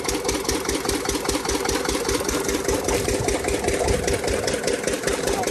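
Single-cylinder stationary diesel engine running with an even beat of about six firings a second, driving a sugarcane crusher through a flat belt.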